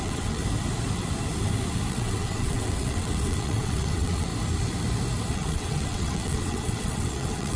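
Steady low rumble heard from inside an idling car's cabin as a Union Pacific autorack freight train rolls past at the grade crossing ahead.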